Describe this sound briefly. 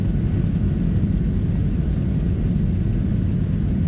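Boeing 737-800's CFM56 turbofan engines at takeoff power, heard inside the cabin during the takeoff roll and climb-out: a loud, steady low rumble with a faint high whine over it.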